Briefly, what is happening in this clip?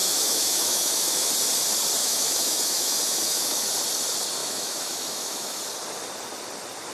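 Steady outdoor hiss like running water.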